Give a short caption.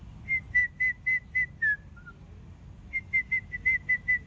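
Alexandrine parakeet whistling.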